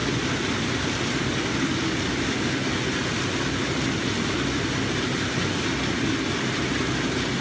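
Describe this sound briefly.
In-shell peanuts rattling in a turning stainless-steel drum roaster and pouring out of its mouth into a plastic bag.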